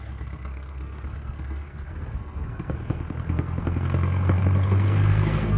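Brass-era car engine running with a low, rapid clattering beat, growing steadily louder and loudest near the end.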